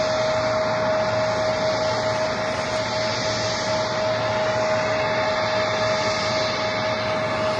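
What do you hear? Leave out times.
Jet airliner engines running: a steady high whine over a rushing noise.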